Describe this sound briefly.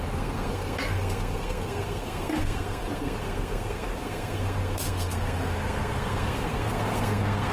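Hand propane torch burning with a steady hiss and low rumble, with several sharp metallic clinks as copper pieces are shifted in a metal dish.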